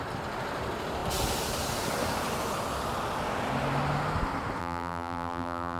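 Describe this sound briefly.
Road traffic passing close by on a busy roadside, a steady rush of engine and tyre noise.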